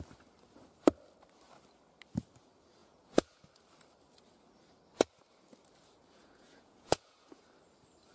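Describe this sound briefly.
Wooden baton knocking on the spine of a Fallkniven Idun knife, driving the blade crosswise through a tough green log.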